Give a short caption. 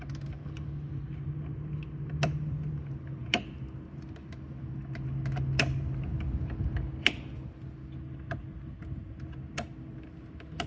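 Plastic wiring-harness connectors of a Mini Cooper's engine control module (DME) clicking and rattling as they are handled and unplugged, with a dozen or so sharp clicks scattered through.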